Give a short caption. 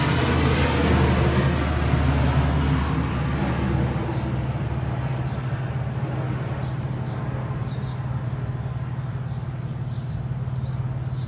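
An aircraft passing overhead.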